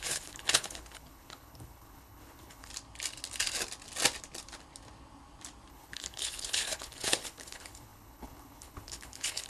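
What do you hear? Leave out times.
Card-pack wrappers of 2022 Panini Contenders Football hobby packs being torn open and crinkled.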